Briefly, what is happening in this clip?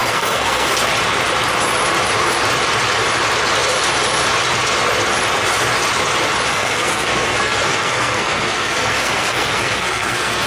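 Märklin model train running on the layout track: an even mechanical running noise with a thin steady whine from the locomotive.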